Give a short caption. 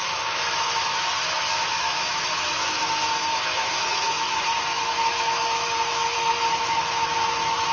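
Large sawmill band saw running and cutting through hard teak, a steady whine under the hiss of the blade in the wood.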